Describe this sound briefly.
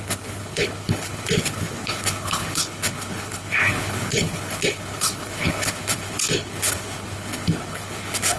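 Computer mouse clicking: about fifteen short, sharp clicks at irregular intervals over a faint, steady low hum.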